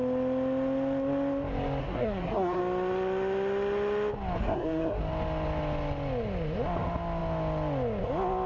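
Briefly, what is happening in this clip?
Lotus Evora's 3.5-litre V6 through a sports-tuned exhaust, heard from inside the cabin and sped up, which raises its pitch.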